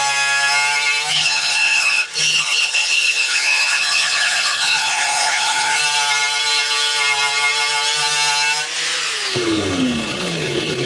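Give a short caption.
Electric angle grinder with a wire cup brush running steadily against a 1953 Ford F100 truck grille, stripping it down to bare metal to check for rust.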